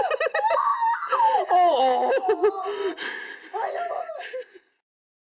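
Young children laughing and giggling in high voices, cutting off suddenly about four and a half seconds in.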